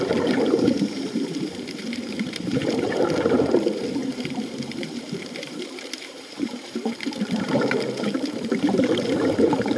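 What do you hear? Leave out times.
Water noise picked up by a camera underwater.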